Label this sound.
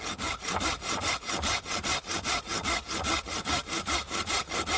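hand saw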